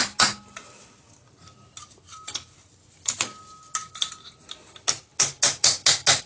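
Light metal taps driving the piston wrist pin through the piston and connecting rod of a Honda Rancher 350, using a screwdriver as a drift. There is a quick run of four taps, then scattered lighter taps, then a faster run of about ten near the end, some with a short ring.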